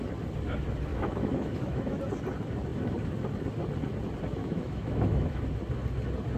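Steady low rumble of a small tour boat underway on a canal, mixed with wind buffeting the microphone.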